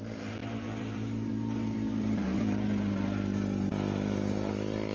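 Sport motorcycle engine running at fairly steady revs and growing louder as the bike approaches, its note shifting about two and a half seconds in.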